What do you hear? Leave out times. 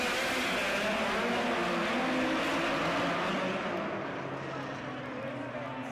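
Two midget race car engines running hard around a dirt oval, their pitch rising and falling as they accelerate down the straights and ease off into the turns.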